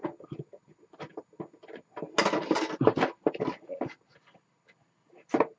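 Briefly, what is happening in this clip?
Desk items being handled while a steel ruler is fetched and laid on a sheet of paper.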